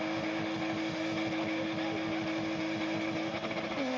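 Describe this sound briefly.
BMW M50 straight-six engine held at high, steady revs while the rear tyres spin in a burnout.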